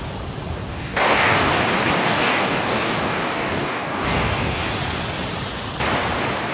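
Sea surf washing onto a sandy beach, a steady wash of waves that jumps suddenly louder about half a second in and again near the end.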